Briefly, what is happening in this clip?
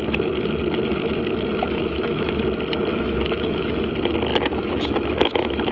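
Steady rumble of mountain bike tyres rolling over a dirt and gravel track.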